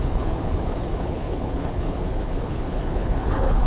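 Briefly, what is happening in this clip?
Steady road and engine noise of a Freightliner Cascadia semi truck at highway speed, heard from inside the cab.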